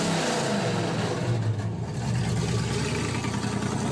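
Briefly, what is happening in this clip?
Land Rover Discovery's Rover V8 running with no exhaust, straight out of the headers: a loud, raw, steady idle.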